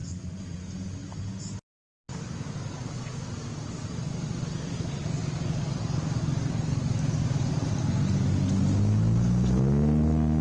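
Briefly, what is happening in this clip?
A motor vehicle engine running steadily, with a low hum throughout.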